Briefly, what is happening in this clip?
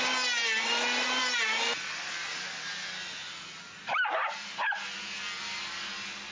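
An electric hand planer running under load through a hardwood beam, its whine wavering as the cut bites. A dog barks a few times in a quieter stretch.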